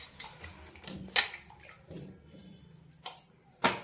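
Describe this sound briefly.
Onions being peeled with a kitchen knife over an aluminium bowl of water: irregular scrapes and clicks of the blade on the skins, with splashes and knocks against the metal bowl.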